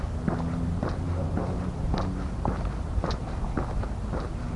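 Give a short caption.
Footsteps of a person walking at a steady pace, a regular tread of short steps over a low steady rumble.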